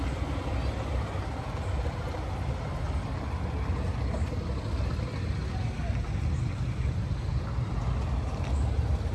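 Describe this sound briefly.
Steady low rumble of engines running, with faint voices in the background.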